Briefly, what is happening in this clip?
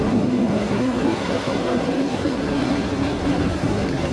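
A historic PCC streetcar running on its rails: steady rumble and wheel noise on the track, with the motor whine rising in pitch as the car picks up speed.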